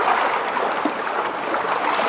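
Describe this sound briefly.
Running water.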